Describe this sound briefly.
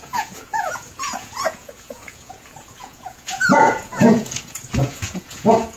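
A litter of very young Collie, Saint Bernard and Great Pyrenees cross puppies whining and yipping, many short high cries overlapping.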